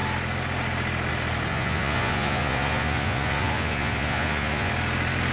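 Diesel tractor engine running steadily under load as it pulls a rotavator through the soil to break up clods. A steady low drone from the driver's seat, with the rotavator churning the soil beneath it.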